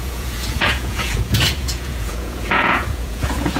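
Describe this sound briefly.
A few faint, short clicks and knocks over a low steady hum.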